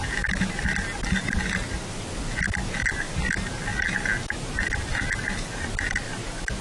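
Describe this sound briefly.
Irregular sharp clicks and crackles heard underwater, with bursts of rapid ticking.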